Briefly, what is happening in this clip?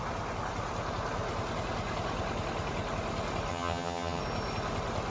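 Scania truck's diesel engine idling through its single vertical exhaust stack.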